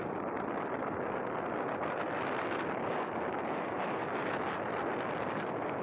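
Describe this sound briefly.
Steady rush of wind over the microphone of a camera riding on a moving electric scooter.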